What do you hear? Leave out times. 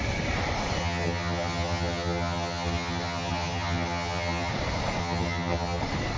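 JR Freight electric locomotive and container train going by: a steady whine grows louder as it approaches.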